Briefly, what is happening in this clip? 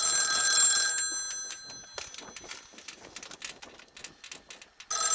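Pacific Bell payphone bell ringing with an incoming call.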